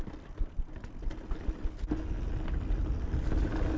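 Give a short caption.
A mountain bike (a 2021 Santa Cruz 5010) being ridden: wind buffeting the camera microphone in a constant low rumble, with frequent clicks and rattles from the bike over rough ground.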